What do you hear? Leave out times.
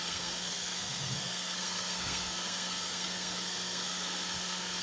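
CNC milling spindle with a fine engraving bit cutting the copper layer of a copper-clad textolite circuit board.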